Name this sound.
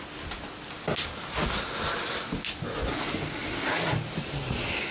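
handling noise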